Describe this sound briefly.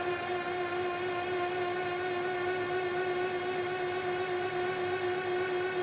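Class 57 locomotive's EMD two-stroke diesel engine starting up. A whine rises and settles into a steady drone.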